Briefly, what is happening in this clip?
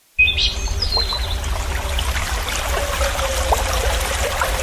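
Birds chirping and singing over a steady low background hum.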